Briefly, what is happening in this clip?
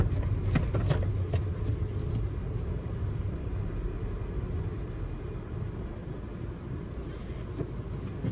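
Road and engine noise inside a moving car: a steady low rumble of tyres and engine.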